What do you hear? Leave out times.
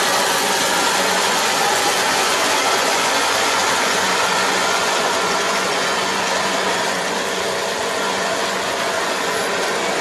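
Kubota combine harvester running steadily as it works through a rice field: a constant engine hum under the rush of its cutting and threshing machinery.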